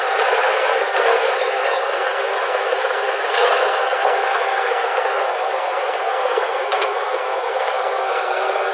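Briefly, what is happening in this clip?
JCB backhoe loader and farm tractor diesel engines running while the backhoe works soil into a tractor trolley, with rattling, scraping and clattering of earth and stones.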